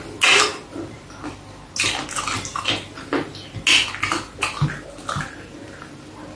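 Close-miked wet eating sounds of fufu with bitter leaf soup eaten by hand: mouth smacks and squelches, and fingers squishing through the soup in the bowl. It comes as a string of short wet bursts, the loudest about half a second in and about three and a half seconds in.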